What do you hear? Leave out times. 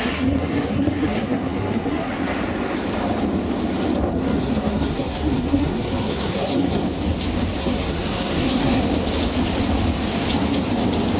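Heavy, loud thunderstorm rain pouring down steadily, with thunder rumbling low underneath.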